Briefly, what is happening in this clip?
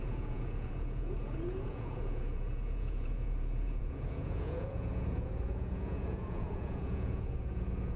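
Flyer D40-LF diesel city bus heard from inside the passenger cabin while driving. The engine drones steadily, and its whine rises and falls in pitch as the bus speeds up and slows.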